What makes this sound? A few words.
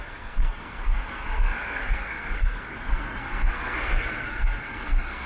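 footsteps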